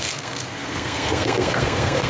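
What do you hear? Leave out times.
Cardboard box being torn and opened by hand, in several short bursts of tearing and crumpling.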